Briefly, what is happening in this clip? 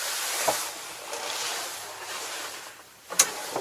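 Tractor engine running steadily, heard from inside the cab while mowing.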